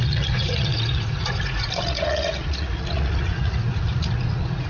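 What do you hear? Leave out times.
Diluted cresol soap solution pouring in a steady stream from the spout of a plastic watering can into a small cup, filling it.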